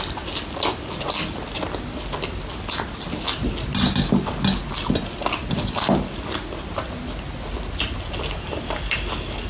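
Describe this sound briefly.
Close-miked eating of chole bhature (chickpea curry with deep-fried bread): irregular wet mouth clicks, smacks and chewing.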